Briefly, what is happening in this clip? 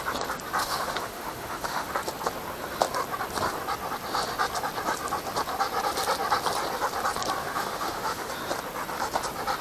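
Hunting dog panting steadily close by.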